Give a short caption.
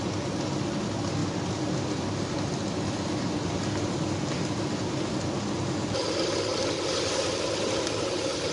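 A steady hum and hiss.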